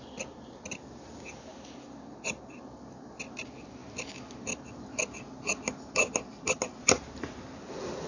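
Tailor's shears snipping through blouse fabric on a cutting mat: a few scattered snips at first, then a quicker run of sharp snips about two a second, the loudest a little before the end.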